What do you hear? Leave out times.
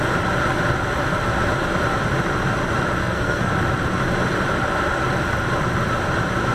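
Harley-Davidson Softail's V-twin engine running steadily at highway cruising speed, its drone mixed with wind and road noise.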